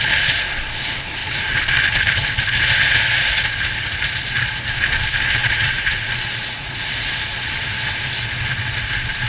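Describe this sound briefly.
Snowboard sliding and scraping over packed snow: a steady rushing hiss that swells and eases as the rider turns, with wind rumbling on the microphone.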